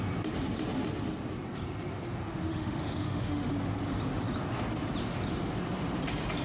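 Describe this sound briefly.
Düwag GT-W D8 articulated tram running on its rails with a steady low rumble.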